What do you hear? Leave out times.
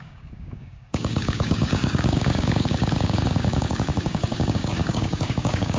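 Several machine guns firing fully automatic, loud and rapid.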